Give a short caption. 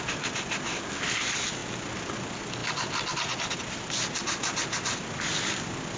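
Black marker scratching across a textured paper journal page in repeated runs of quick short strokes, faint throughout.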